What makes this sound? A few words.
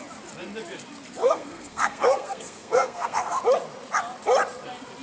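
dog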